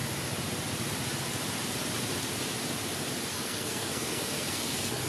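Steady, even rushing noise with no distinct calls or knocks in it.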